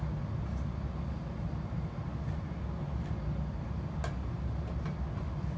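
Steady low rumble inside the passenger saloon of a Class 170 Turbostar diesel multiple unit, from its underfloor diesel engines and running gear. A single sharp click sounds about four seconds in, followed by a couple of fainter ticks.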